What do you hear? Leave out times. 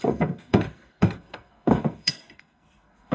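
Metal hand tools and steel differential parts clinking and knocking at irregular intervals, some strikes ringing briefly, as a front differential is taken apart.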